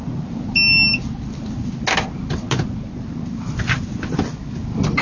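Multimeter's continuity beeper giving one short beep about a second in as the probes touch the key's circuit board, a sign that the probed point is connected to ground (battery minus). Then a few sharp clicks and knocks from handling the probes and the small bench vise holding the board.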